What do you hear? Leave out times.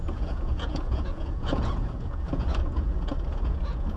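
Off-road vehicle driving along a rough dirt track: a steady low engine and drivetrain rumble, with frequent knocks and rattles from the bumps.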